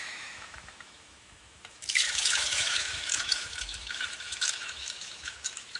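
Water poured from a jug into a plastic measuring jug. It starts about one and a half seconds in and splashes steadily as the jug fills.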